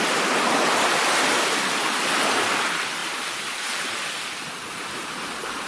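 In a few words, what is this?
sea waves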